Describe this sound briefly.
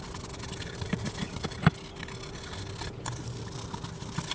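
A paintbrush's bristles brushing a wet coating onto the metal plates of a sandwich toaster: a soft, scratchy swishing in strokes, with short pauses and a few light taps of the brush.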